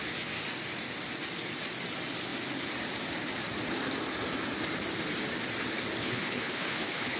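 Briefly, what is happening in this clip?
Märklin H0 model trains running on the layout.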